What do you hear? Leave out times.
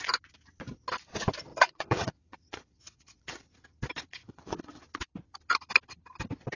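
Kitchenware being wiped and put away on cupboard shelves: a colander, cups and plastic bottles set down in a run of irregular clinks and knocks, with rustling of wet wipes.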